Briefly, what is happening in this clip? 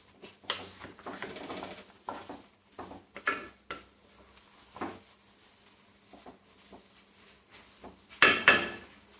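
Wooden spatula mixing cooked rice in a coated pot: soft scraping and irregular knocks against the pot, with a few sharp clatters.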